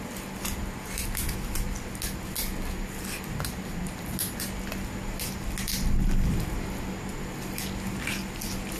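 Chef's knife cutting along a salmon fillet's middle bones: a string of small, irregular sharp clicks as the blade passes the bones, which is the sign the cut is running right along them. A louder low thump comes about five and a half seconds in.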